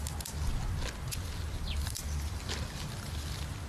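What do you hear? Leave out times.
Garden scissors snipping through green onion stalks: a string of sharp snips.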